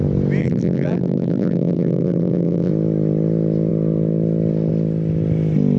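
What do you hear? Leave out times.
Small motorcycle engine running steadily, its pitch drifting slowly up and down.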